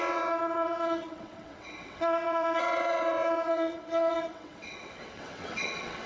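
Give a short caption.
NJ Transit commuter train's chime horn sounding for the grade crossing.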